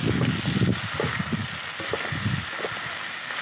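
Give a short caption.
Chicken wings, vegetables and sauce sizzling in a metal wok while a wooden spatula stirs and scrapes them.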